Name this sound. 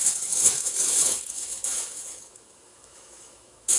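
tissue paper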